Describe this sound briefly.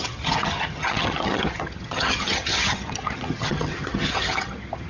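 Backpacking gear being packed up: irregular rustling of nylon tent and sleeping gear, with three sharp clicks along the way.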